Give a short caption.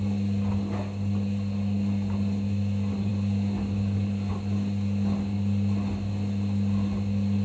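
Arçelik 5083 washing machine turning its drum in the main wash of a delicates 30 °C programme: a steady motor hum with faint irregular sloshing of the wet load.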